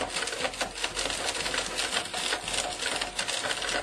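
Blendtec blender running at full speed with golf balls and their broken pieces clattering hard against the jar, a dense continuous rattle over the motor's faint whine. The balls are breaking up only slowly.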